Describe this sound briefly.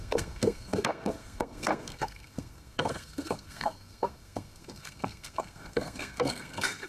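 Chopping on wood with a blade.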